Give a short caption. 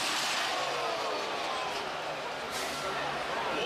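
Super stock diesel pulling truck's engine running under load.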